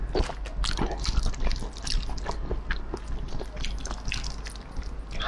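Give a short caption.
Close-miked eating of marinated black tiger shrimp: repeated crunchy bites into the shells, wet chewing and the peeling of shell from flesh, in an irregular stream of clicks and short crunches.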